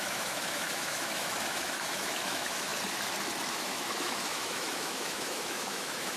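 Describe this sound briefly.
Shallow rocky stream running over stones and boulders.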